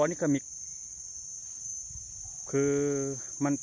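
Steady, high-pitched insect chorus, an unbroken shrill drone of the kind crickets make.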